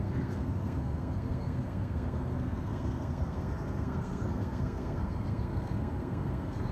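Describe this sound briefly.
Outdoor ambience: a steady low rumble that slowly grows louder, with faint, high bird chirps now and then.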